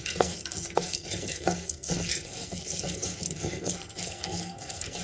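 A spoon stirring and scraping whole spices and lentils around a metal kadai, in repeated irregular strokes, as they are dry-roasted in a little oil. A faint frying sizzle runs underneath.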